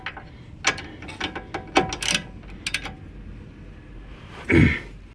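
Ratchet wrench clicking in short runs as a shock absorber's mounting nut is tightened down. One louder, short sound comes about four and a half seconds in.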